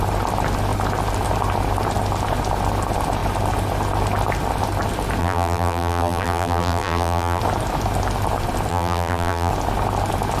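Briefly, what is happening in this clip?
Pot of chilli simmering: thick sauce bubbling and popping in a steady, dense crackle, over a low steady hum.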